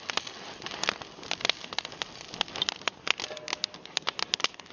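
Biscuit dough sizzling and crackling in a preheated cast iron pan over campfire coals, a dense run of irregular pops and ticks. Near the end there is a short ringing clank as the cast iron lid goes onto the pan.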